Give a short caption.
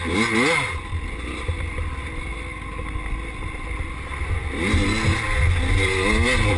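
Dirt bike engine running at low revs on a trail ride.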